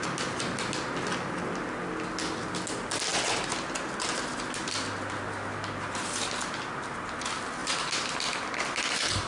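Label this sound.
clicks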